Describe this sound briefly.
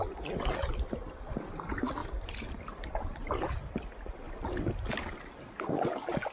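Kayak paddling.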